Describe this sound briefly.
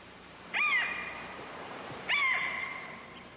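Sea waves washing in slow swells.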